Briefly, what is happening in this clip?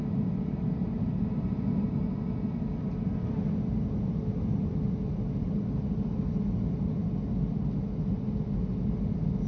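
Steady cabin noise inside a Boeing 737-700 airliner: the CFM56-7B jet engines and rushing air make an even rumble, with a faint steady hum over it.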